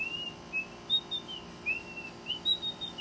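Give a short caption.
A person whistling short warbling phrases, with a northern cardinal singing runs of rapid, steeply falling whistled notes in between.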